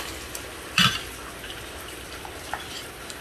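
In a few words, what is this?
pouring liquid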